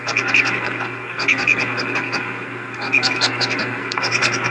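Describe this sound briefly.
A coin scraping the coating off a paper scratch-off lottery ticket, quietly, in quick runs of short strokes with brief pauses between runs.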